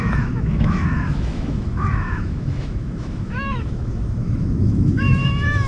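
A cream-coloured cat meowing five times: a long call at the start, three shorter ones, and another long call near the end, each falling in pitch as it fades.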